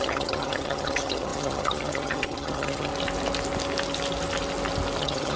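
Spice-and-flour-coated tofu frying in shallow oil in a small pan: a steady sizzle full of small pops and crackles, with one sharper tick about two seconds in.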